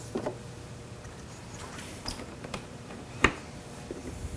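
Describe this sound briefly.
Scattered light clicks and taps of a quarter-turn fastener being turned and small body panels being lifted off a Can-Am Spyder F3.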